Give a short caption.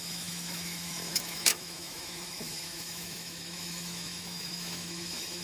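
Steady low machine hum at a fixed pitch.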